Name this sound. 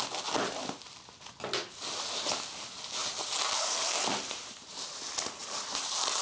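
bubble wrap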